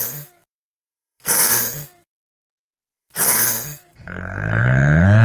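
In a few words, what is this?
lizard digging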